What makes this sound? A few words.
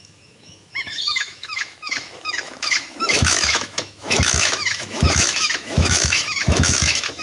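motorcycle engine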